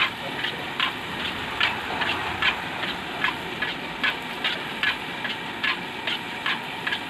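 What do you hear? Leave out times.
Golgappe puris sizzling as they deep-fry in hot oil in a large iron kadhai over a gas burner, which runs with a steady low rumble.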